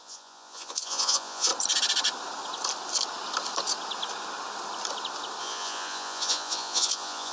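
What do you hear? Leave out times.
Great tits at a feeder pecking and hopping on twig perches.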